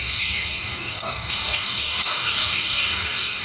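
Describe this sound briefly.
Wildlife ambience: a steady high hum under bird calls.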